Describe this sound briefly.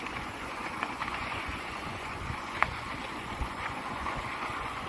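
E-bike tyres rolling over a gravel road at speed, with wind rumbling on the microphone and a few sharp ticks from the gravel.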